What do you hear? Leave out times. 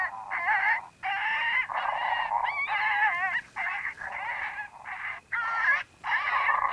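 Coyote fight sounds from a predator call: a rapid run of high, wavering yelps, barks and howls, broken by short gaps. This is aggressive fight calling, used to draw in coyotes.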